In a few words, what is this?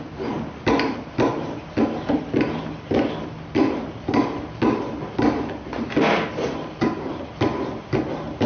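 knife sharpener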